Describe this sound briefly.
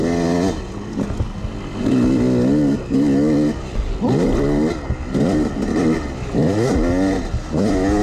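Yamaha YZ250X two-stroke dirt bike engine under way, heard from the rider's seat, revving up and falling back again and again with the throttle and gear changes.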